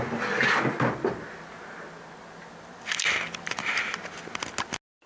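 Handling noise: a few soft rustles, then a sharp crack about three seconds in followed by a quick run of light clicks and knocks, cut off abruptly near the end.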